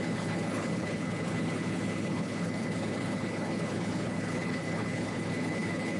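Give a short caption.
Helicopter cabin noise in flight: a loud, steady engine and rotor drone with a constant high whine running through it.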